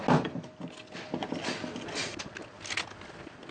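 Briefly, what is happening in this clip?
Handling sounds at a homemade drum sander's sanding drum.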